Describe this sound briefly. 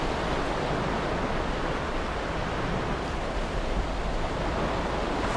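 Ocean waves washing gently on a shore: a continuous rush of surf that swells and eases.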